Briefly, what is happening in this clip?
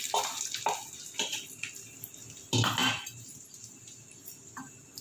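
Thick mashed toor dal poured from a steel vessel into a clay pot of hot tempering.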